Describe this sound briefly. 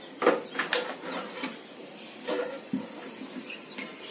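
Marker and hand working on a whiteboard.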